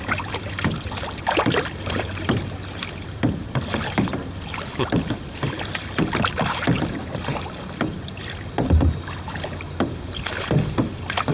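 Double-bladed kayak paddle dipping into the water on alternate sides in a slow rhythm, with irregular splashes and drips from the blades and a couple of louder knocks a little past the middle.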